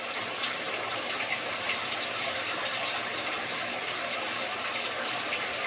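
Aquarium filter outflow pouring into a fish tank, splashing and bubbling steadily on the water surface.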